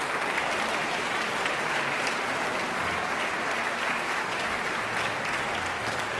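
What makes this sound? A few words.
audience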